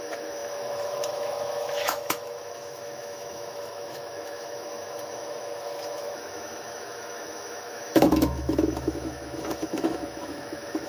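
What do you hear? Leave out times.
Electric twin-shaft shredder running with a steady motor whine, broken by a few sharp cracks as pieces catch in the cutters. Late on, a sudden loud burst of crunching and rattling starts as the blades chew into a new load, and it keeps going.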